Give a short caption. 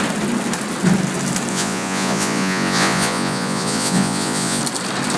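Servo-driven packing machine for ball-bearing slides running.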